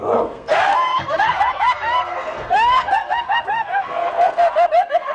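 A person laughing in a high-pitched cackle: quick repeated 'ha-ha-ha' notes, about five a second, starting about a second in and running on.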